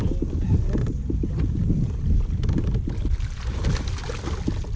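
Wind buffeting the microphone in a steady low rumble, while a hooked fish thrashes and splashes at the water's surface for a second or two, starting a little past halfway.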